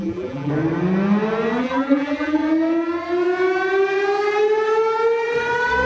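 A siren winding up, its pitch rising steeply at first and then levelling off into a steady wail. Low steady tones join near the end.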